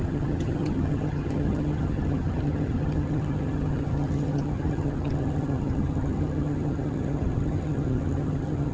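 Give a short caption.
Car driving at low speed, heard from inside the cabin.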